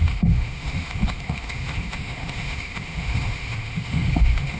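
Racing canoe under way: paddling and water against the hull, with wind rumbling on the microphone. Two sharp knocks, about half a second in and near the end.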